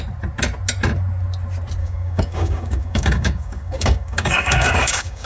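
Small pliers working a faucet mounting nut under a bathroom sink: scattered metal clicks and scrapes with rubbing in between, over a low steady hum.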